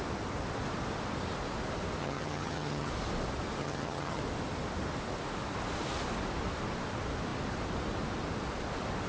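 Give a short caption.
Steady roar of gale-force wind and rough surf breaking against a rock breakwall, with a few louder surges as waves hit.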